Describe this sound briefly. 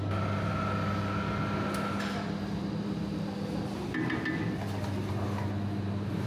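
Metal utensils clanking against steel cooking pots and serving trays.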